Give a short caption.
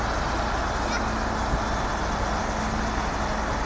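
Diesel engines of a wheel loader and a dump truck running steadily under a constant rushing hiss.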